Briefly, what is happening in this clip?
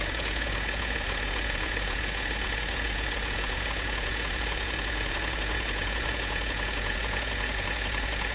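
A film projector running steadily, its mechanism whirring and clattering evenly under a constant high whine.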